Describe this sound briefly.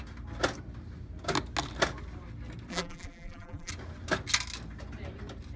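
Scattered metallic clicks and clunks as hard drives and their fittings are worked loose in a desktop computer's steel drive cage, over a low steady hum.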